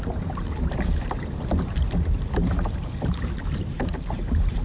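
Wind rumbling on the microphone, with small waves slapping and splashing irregularly against a plastic kayak's hull.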